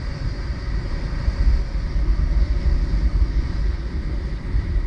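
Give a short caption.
Skis sliding and scraping over packed, groomed snow on a downhill run, under a steady rumble of wind buffeting the body-mounted camera's microphone.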